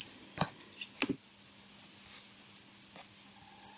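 A cricket chirping steadily, rapid evenly spaced high pulses. Two sharp clicks sound in the first second and a half.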